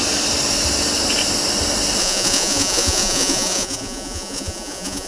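Steady hiss of air from an electrostatic powder coating gun spraying inside a hobby spray booth, over the booth's extractor fan. About four seconds in it drops suddenly to a quieter hiss, with a few faint clicks.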